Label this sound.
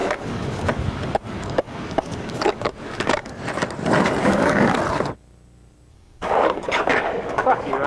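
skateboard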